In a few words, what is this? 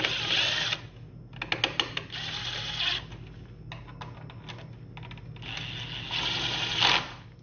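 cordless drill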